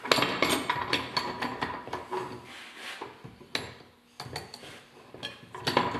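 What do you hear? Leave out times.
Steel parts of an old Ford synchromesh transmission clinking and knocking against each other and the workbench as they are handled, with the input shaft being worked into its bearing in the bellhousing. Irregular clinks and knocks.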